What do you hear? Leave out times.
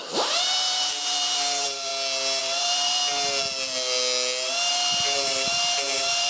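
Small air-powered disc sander running against cured polyester fibreglass repair, a steady high whine whose pitch sags and recovers as it is pressed on and eased off.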